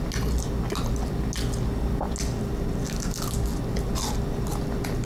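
Close-up chewing and biting into a fried lemon pepper chicken wing: many small irregular crunches and mouth clicks over a faint steady low hum.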